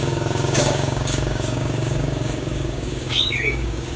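A small engine running steadily with a fast, even pulse; its tone weakens about three seconds in. A couple of light knocks come around the first second, and a bird chirps briefly near the end.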